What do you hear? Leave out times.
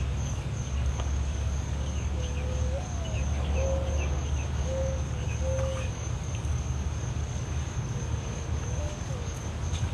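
Crickets trilling steadily on one high, pulsing note over a low hum, with scattered short calls now and then.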